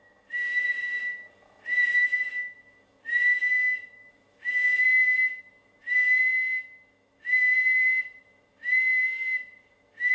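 A person whistling one steady, high note in repeated blasts of about a second each, seven times in a row. The whistle is sent into the transmitter's microphone to drive the AL-811H valve amplifier to its peak output for a power test.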